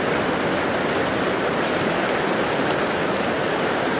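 Steady rush of a fast, rocky mountain stream running through pocket water over boulders.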